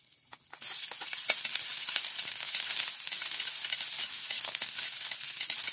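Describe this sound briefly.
Garlic, onion and tomato frying in oil in an aluminium wok, sizzling, with a metal utensil scraping and clinking on the pan as it is stirred.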